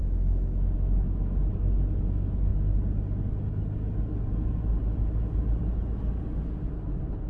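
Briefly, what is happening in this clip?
Car cabin road noise.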